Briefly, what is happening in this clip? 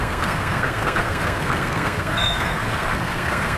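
Steady rain falling on foliage, an even hiss with a fine patter of drops on wet leaves.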